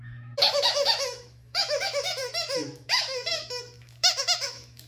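A small dog, likely a puppy, yipping in quick high-pitched yelps. The yelps come in four runs of about a second each, separated by short pauses, over a steady low hum.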